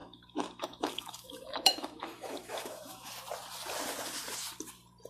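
Close-miked eating: wet chewing and slurping of fried noodles, with a sharp clink of cutlery on the plate about two seconds in, then a few seconds of soft hissing noise.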